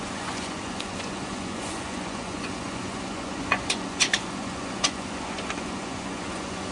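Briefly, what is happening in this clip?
Scattered metallic clicks and clinks of a lug wrench on a car's wheel nuts as they are tightened.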